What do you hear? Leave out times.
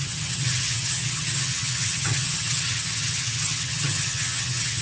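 Ground pork sizzling steadily as it fries in a nonstick wok and is stirred with a spatula.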